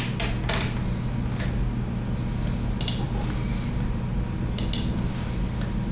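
Computer mouse clicks, a handful of sharp single clicks spaced a second or two apart, over a steady low hum.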